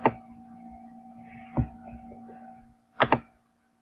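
Computer mouse clicks: a quick pair at the start, a single click a little before two seconds, and another quick pair about three seconds in, over a faint steady hum.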